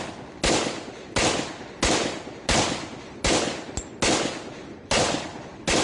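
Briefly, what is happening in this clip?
Inter Ordnance M215 AR pistol with a 7.5-inch barrel, chambered in 5.56 NATO, fired semi-automatically.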